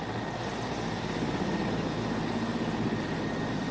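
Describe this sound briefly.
Army Mil Mi-17 transport helicopter hovering low, its main rotor and turbine engines running loud and steady as its downwash is used to blow the water off a wet cricket ground.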